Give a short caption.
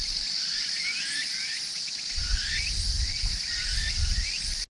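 Insects singing: a steady high-pitched drone with short rising chirps repeating over it, and a low rumble that comes and goes.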